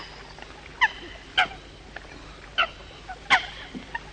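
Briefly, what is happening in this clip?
Common coots calling.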